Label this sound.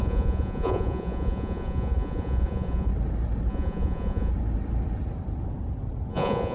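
vehicle horn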